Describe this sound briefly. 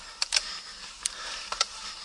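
Mountain bike riding over a rough dirt track: the rider's breathing comes in short bursts, and the bike gives sharp clicks and rattles.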